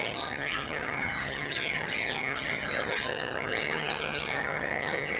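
White-rumped shamas singing: a dense, unbroken run of overlapping whistles, slurred notes and quick trills from several birds at once.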